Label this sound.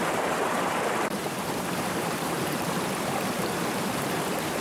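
stream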